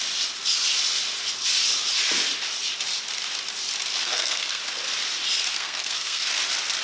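Clear plastic release liner crackling as it is peeled off window tint film, with repeated hisses of a pressure spray bottle misting the film with soapy water.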